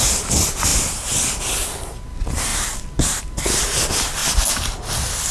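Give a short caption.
A flat hand rubbing and smoothing across a diamond painting canvas and its plastic cover film to flatten it. The rubbing comes in repeated strokes with short pauses between them.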